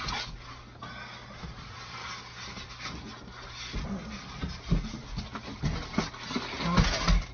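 Plastic wrapping rustling and cardboard scraping as a heavy subwoofer is lifted out of its shipping box, with a few dull thumps in the second half. A steady low hum runs underneath.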